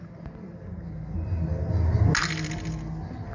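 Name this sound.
gunshot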